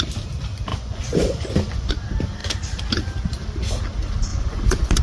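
Freshly lit charcoal in a coal pot crackling: irregular sharp clicks and pops, the two loudest close together near the end.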